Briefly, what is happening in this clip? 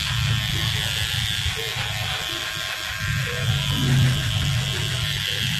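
Electric beard trimmer buzzing steadily as it trims the beard along the jaw.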